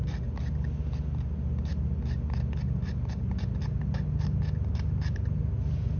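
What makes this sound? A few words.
knife saw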